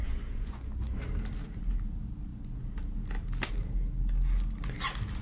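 A plastic CD jewel case being handled and its shrink-wrap slit with a small knife: scattered sharp clicks and light scratches, with a sharp click about three and a half seconds in and a quick run of clicks near the end.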